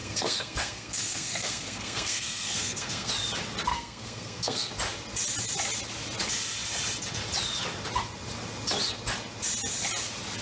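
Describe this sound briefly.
PET bottle blowing machine running.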